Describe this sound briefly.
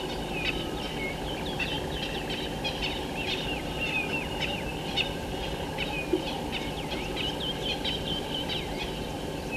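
Many birds chirping and calling together: a dense, continuous run of short, high chirps.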